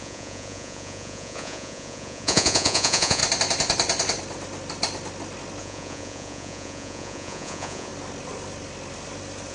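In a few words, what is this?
hydraulic breaker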